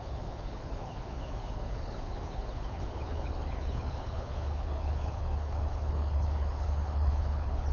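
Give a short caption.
Outdoor ambience.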